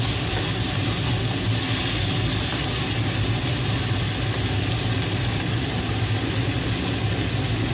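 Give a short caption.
Sliced onions and tomatoes sizzling in hot oil in a frying pan, with a wooden spatula stirring and scraping the pan now and then. A steady low hum runs underneath.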